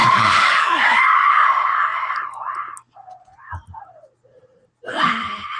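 A person breathing out a long, breathy "haaah" of hot breath for about three seconds, acting out warming a cold nose, with a second, shorter breath near the end.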